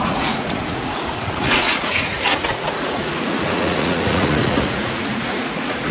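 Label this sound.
ocean surf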